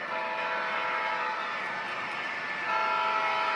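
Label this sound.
model train horn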